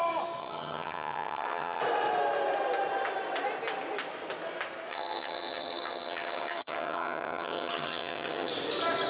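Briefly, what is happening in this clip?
A basketball bouncing on a hardwood gym floor during game play, with crowd and player voices and echo from the large hall.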